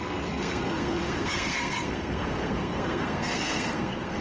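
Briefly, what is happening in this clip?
A freight train passing on a curve.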